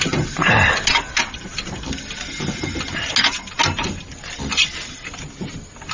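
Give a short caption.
Irregular sharp metallic clicks and knocks.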